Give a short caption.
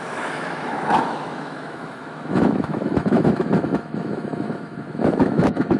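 Hitachi Zaxis 350LC tracked excavator working: its diesel engine and hydraulics run at a steady pitch.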